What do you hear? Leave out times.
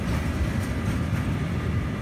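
Freight train of loaded tank wagons rolling past at close range: a steady rumble of steel wheels on rails, broken by irregular sharp clacks.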